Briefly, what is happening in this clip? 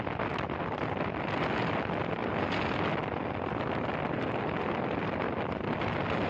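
Steady wind rushing over the microphone of a rider on a moving motorcycle, a dense even roar with no clear engine note standing out.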